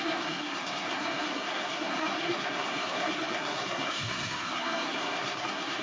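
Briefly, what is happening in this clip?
Classic Ford Mustang's carbureted V8 running just after starting, now that the old distributor has been refitted to cure a no-start. It runs loud and steady.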